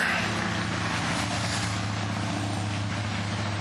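A steady low mechanical hum from a running motor or engine, a few held low tones over a wash of noise, unchanging throughout.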